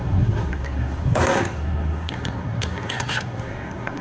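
Metal transmission parts being handled on a steel workbench: one sharp clunk about one and a half seconds in, then a few light clicks and taps.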